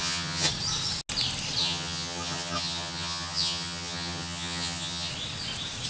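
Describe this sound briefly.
Rural outdoor ambience.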